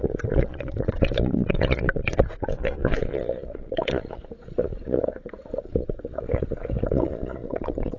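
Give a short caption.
Muffled underwater gurgling and bubbling with many small clicks and crackles, as heard by a camera in the water on a spearfishing dive.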